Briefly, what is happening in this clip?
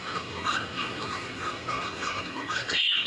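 Lutino cockatiels calling while a pair mates.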